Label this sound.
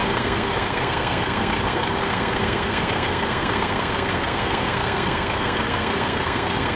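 car engine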